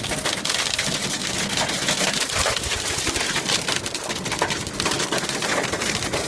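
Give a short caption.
Hail drumming on a car's roof and windows, heard from inside the cabin: a dense, unbroken patter of countless small hard impacts.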